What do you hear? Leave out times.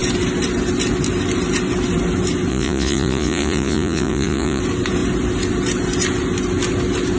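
A steady low hum with faint, scattered scratches and clicks: a hamster shifting and grooming in a small cup on pellet litter.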